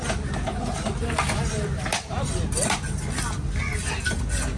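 Heavy cleaver striking a conch shell on a wooden chopping block, chipping the shell open: three sharp blows, about a second and a half, two seconds and three seconds in, the last two the loudest, over steady background noise.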